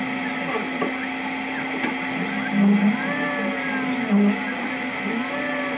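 CNC 3018 engraving machine's stepper motors whining in short rising and falling tones as they move the laser head and bed while engraving, over a steady hum. Two louder low pulses come about two and a half and four and a half seconds in.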